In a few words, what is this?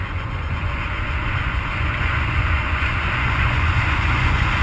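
wind noise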